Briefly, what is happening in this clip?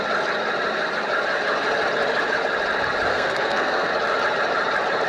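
Steady running sound of a G scale model train's electric motor and gear drive, with its wheels rolling on the track, heard close up from on board the moving train.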